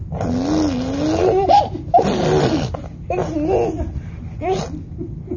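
Baby vocalizing: drawn-out coos and babbling noises that glide up and down in pitch, in several separate bursts.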